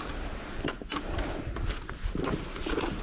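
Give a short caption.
Footsteps and trekking-pole tips tapping and scraping on a rocky, gravelly mountain path.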